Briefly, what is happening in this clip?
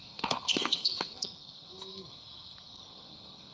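Tennis ball being hit by rackets and bouncing on a hard court in a rally.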